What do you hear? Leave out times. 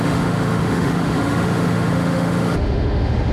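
Fishing boat's engine running steadily under way, with wind and the rush of water past the hull.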